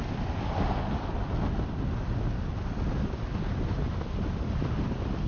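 Steady low wind rumble buffeting the microphone of a moving car's forward-facing camera, mixed with road noise, with a slight swell about half a second in.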